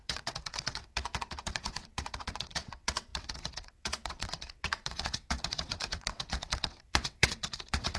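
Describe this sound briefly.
Computer keyboard typing: a fast, continuous run of keystroke clicks.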